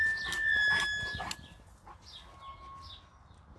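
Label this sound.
birds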